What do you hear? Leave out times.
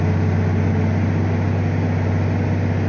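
Crane engine running steadily as the concrete panel hangs on its line.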